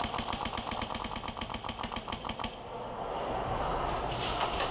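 Airsoft rifle firing a full-auto burst of about twenty shots, roughly eight a second, that stops after nearly three seconds.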